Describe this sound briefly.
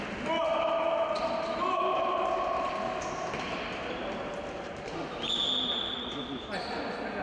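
Futsal game in a sports hall: players' voices calling out, echoing in the hall, with the sharp knocks of the ball being kicked and bouncing on the hard floor.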